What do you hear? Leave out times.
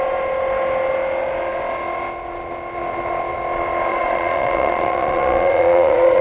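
Tarot 450 electric RC helicopter's motor and rotor whine: a steady high-pitched tone with several overtones.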